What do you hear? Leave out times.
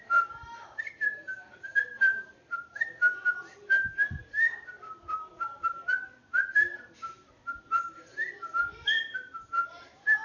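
A person whistling a tune by mouth: a long run of short, hopping notes in a fairly high register.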